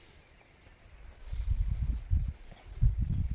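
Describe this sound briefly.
A mother dog and her puppies moving, nursing and scuffling on grass, with a few faint puppy squeaks, over an uneven low rumble that swells and fades.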